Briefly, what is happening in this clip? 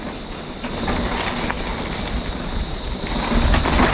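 Mountain bike rolling over a rough, slippery dirt trail.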